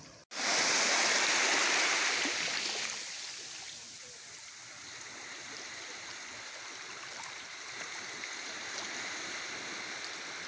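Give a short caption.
Small sea waves washing in on the shore.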